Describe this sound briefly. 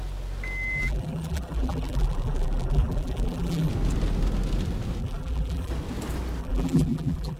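Small car's engine running as it is driven slowly through floodwater in heavy rain, with rain on the body.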